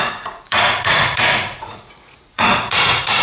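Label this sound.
mallet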